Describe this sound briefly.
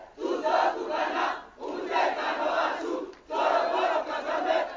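Large rally crowd chanting in unison.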